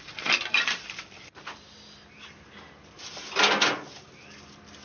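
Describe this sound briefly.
Sheet-metal charcoal grill rattling and scraping as it is handled, in three short bouts, the later two as its front drawer is worked.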